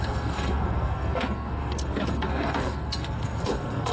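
Sharp metal clinks and knocks of a tow chain hook and strap being handled at a wrecked car's crushed front end, several separate strikes, over the steady low drone of a running engine.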